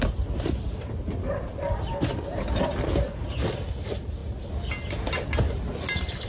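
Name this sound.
ambience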